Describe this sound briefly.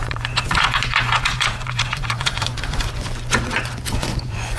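Ratchet wrench clicking in quick bursts of rapid clicks while tightening the battery hold-down bolt.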